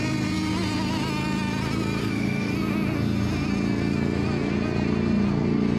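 Several radio-controlled racing boats' small engines running at high revs together, a steady loud drone of several pitches wavering against one another.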